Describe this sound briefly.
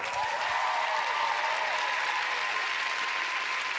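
Studio audience applauding and cheering.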